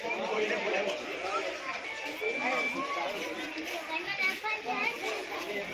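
Crowd chatter: many voices, children's among them, talking over one another at once with no single clear speaker.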